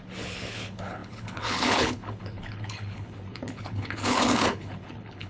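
Noodles being slurped from a bowl, with light clicks of chopsticks against the ceramic bowl; the loudest slurp comes about four and a half seconds in.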